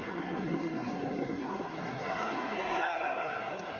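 Indistinct crowd voices and shouts in a large reverberant sports hall, with a few raised voices standing out in the second half.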